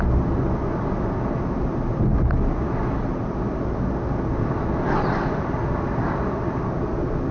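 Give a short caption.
Steady low rumble of a vehicle on the road.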